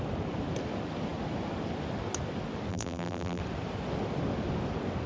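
Sea surf washing steadily on a rocky shore, with a little wind. Three faint sharp taps, the last two about half a second apart, as a hand-held stone knocks against rock.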